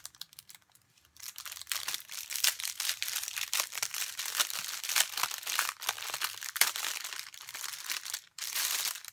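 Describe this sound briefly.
Thin clear plastic wrapping and small bags of diamond painting drills crinkling as they are unwrapped and handled.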